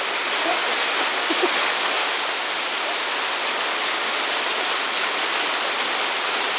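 A small mountain waterfall pouring into a rock pool, with steady rushing water.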